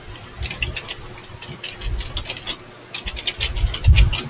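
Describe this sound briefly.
Typing on a computer keyboard: an irregular run of quick key clicks.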